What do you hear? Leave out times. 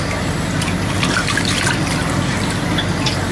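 Water dripping and splashing as a slab of raw pork belly is washed by hand in an aluminium basin, lifted out and rubbed, with water running off it back into the basin. The drips come in uneven flurries rather than a steady pour.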